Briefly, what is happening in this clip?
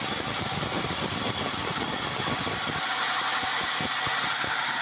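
Sawmill band saw cutting lengthwise through a red meranti beam: a steady, loud sawing noise with a high whine from the blade.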